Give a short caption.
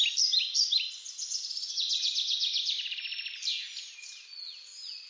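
Woodland songbirds singing together, several at once.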